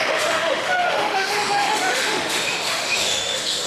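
Game sound of live basketball on a hardwood court: the ball bouncing, with players' and crowd voices echoing in the hall.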